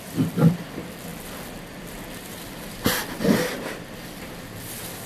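Two brief bouts of knocking and scraping as a metal loaf tin is handled with oven mitts on a wooden board; the second, about two and a half seconds in, starts with a sharp knock. A steady background hiss runs underneath.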